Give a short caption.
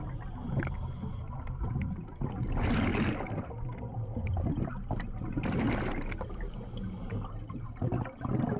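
Scuba regulator exhaust bubbles heard underwater.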